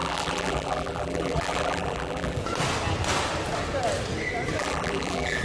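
Badminton racket strikes from a rally on another court, sharp knocks echoing through the hall about every one to one and a half seconds, with short shoe squeaks on the court floor and indistinct voices behind.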